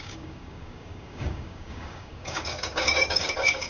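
Painting supplies clattering and clinking on a table, metal and glass knocking together with a light ringing, for about a second and a half near the end after a single dull knock.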